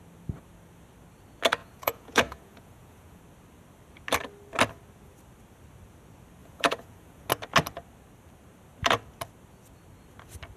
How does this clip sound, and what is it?
Sound effects > Vehicles
Pushing the gear selection fork to various positions on a gearbox (outside of the vehicle). Recorded with my phone.